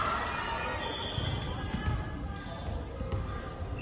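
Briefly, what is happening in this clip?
Volleyballs bouncing on a hardwood gym floor.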